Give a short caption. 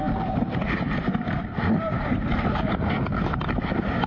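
Loud, muffled rumbling and rubbing close to the microphone, with many short sharp knocks and faint voices in the background.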